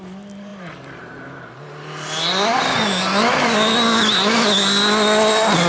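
A rally car on a gravel stage, its engine revs rising and falling, heard at a distance at first and then much louder from about two seconds in as it comes close, with a loud hiss of tyres on gravel over the engine.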